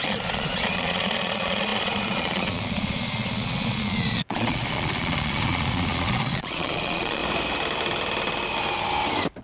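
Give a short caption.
Ryobi cordless drill with a socket bit winding a caravan corner steady, its motor running loud and steady under load with a whine that wavers in pitch.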